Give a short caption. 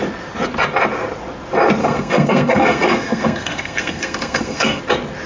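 Metal parts of a cast-iron butter churn stand clinking, knocking and scraping as a steel shaft and gear wheel are fitted by hand.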